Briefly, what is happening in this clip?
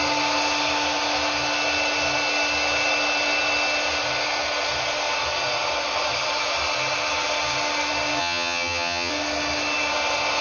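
Handheld hot-air blower running steadily: a rushing hiss with a steady hum under it, swelling slightly in level now and then.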